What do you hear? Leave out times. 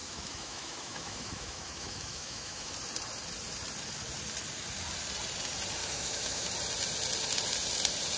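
Chopped vegetables sizzling as they fry in a pot on a camping gas stove.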